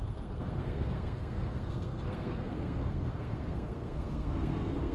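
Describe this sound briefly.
Vehicle driving along a rough laterite dirt track: a steady low engine drone with frequent clatters and knocks from the bumpy surface.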